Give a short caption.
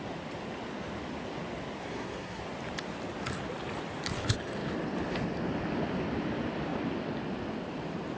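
A gravel-bed mountain stream flowing, a steady rush of water.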